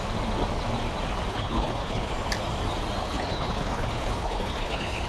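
Steady outdoor background noise by a lake, with a few faint bird chirps and a single sharp click about two seconds in.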